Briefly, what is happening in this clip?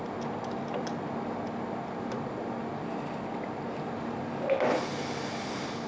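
Pneumatic solenoid valve cycling a double-acting air cylinder.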